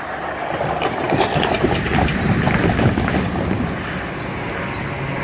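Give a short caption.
A pickup truck drives over a railroad grade crossing close by: tyre and engine noise swells and fades, with a few sharp knocks as the wheels cross the rails and panels. Wind runs on the microphone throughout.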